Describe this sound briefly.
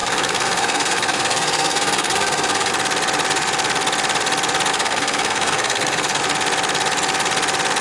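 Steady recording noise: an even hiss with a constant high-pitched whine and no separate events, typical of an old camcorder home video.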